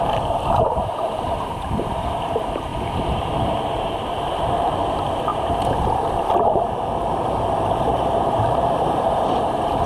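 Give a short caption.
Underwater sound through a submerged camera: a steady, muffled rush of water noise, heaviest in the low range, with a faint steady hum running through it.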